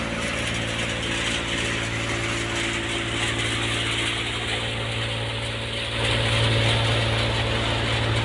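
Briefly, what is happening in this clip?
Tractor-driven mini side tokri thresher running steadily while threshing chickpeas. The tractor engine's low drone, with a slow regular throb, sits under a broad rushing machine noise.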